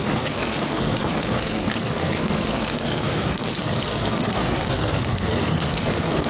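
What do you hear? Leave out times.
Heavy rain falling steadily, a dense, even hiss of drops hitting surfaces, with no lulls.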